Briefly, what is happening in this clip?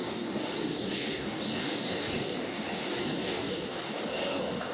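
Amtrak GE P42DC diesel locomotive approaching with a building low rumble.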